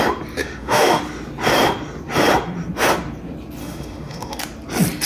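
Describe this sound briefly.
Sucking the spicy juice off a boiled peanut shell.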